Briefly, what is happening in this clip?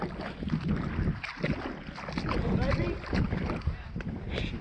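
Feet splashing through shallow water, with wind buffeting the microphone.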